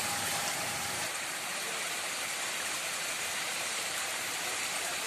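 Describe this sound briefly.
Steady rush of brown floodwater flowing across a road.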